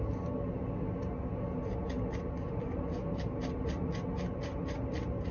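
Plastic comb scratching through hair at the scalp in quick, short strokes, about four a second from around two seconds in until near the end, with a few single strokes before that. The comb is working through dandruff caked at the braid roots.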